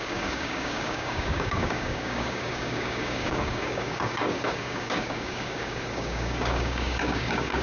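Scattered light clicks and taps of a pizza cutter and fingers on an aluminium sheet pan while wonton wrappers are cut up, about eight in all with no regular rhythm.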